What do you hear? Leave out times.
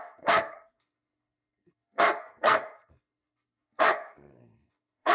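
Large mastiff-type dog barking loudly.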